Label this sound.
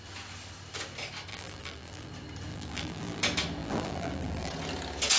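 pneumatic ring gun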